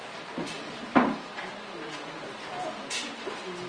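A single hard knock about a second in, the loudest sound, and a lighter, sharper click just after three seconds, over a low murmur of voices.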